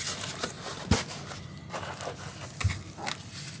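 Unboxing handling noise: a paper packing slip rustled and picked up from a cardboard shipping box. There is crackly scraping throughout, with a sharp knock about a second in and a duller one near three seconds.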